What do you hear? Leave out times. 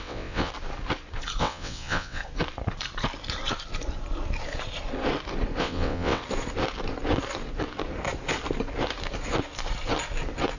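Close-up crunching and chewing of mouthfuls of shaved ice: a continuous rapid run of crisp crunches and crackles.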